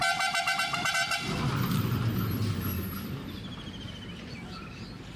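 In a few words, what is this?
vehicle horn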